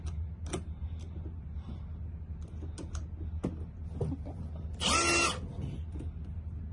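Light clicks and knocks of the drill and its attachments being handled, then a short run of the Bosch GSR 18V-EC's brushless motor: a whine that rises as it spins up and holds for about half a second before stopping.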